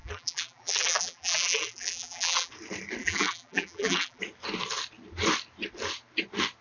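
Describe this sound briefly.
Close-miked crunching and chewing of a crisp waffle ice cream cone and chocolate-coated ice cream.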